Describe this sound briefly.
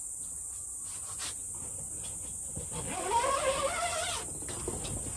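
Steady high-pitched chirring of insects, like crickets.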